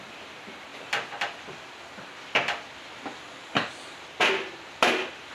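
About eight sharp knocks and bumps, irregularly spaced and loudest near the end, as a heavy 20 kW three-phase generator in a plastic carrying basket is hoisted onto a person's back and settled into place.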